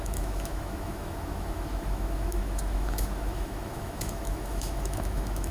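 Computer keyboard keystrokes, a scattering of separate clicks with gaps between them, as a line of code is typed.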